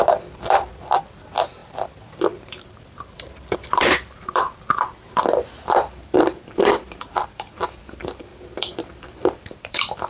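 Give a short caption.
Hard pieces of baked clay being bitten and chewed, sharp crisp crunches coming in clusters with short quiet gaps between.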